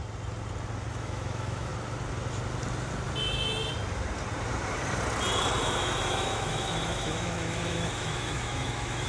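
TVS Raider 125 single-cylinder motorcycle engine running steadily on the move, with wind and road noise over the microphone and passing traffic. A short high-pitched horn beep sounds about three and a half seconds in.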